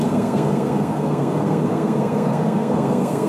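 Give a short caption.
A steady, loud rushing noise runs throughout.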